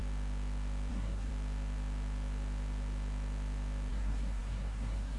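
Steady low electrical mains hum with a faint hiss over it, unchanging throughout.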